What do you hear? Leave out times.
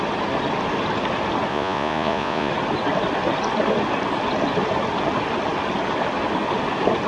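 Forest stream running with a steady rush of water. A few faint, brief high bird chirps come over it now and then.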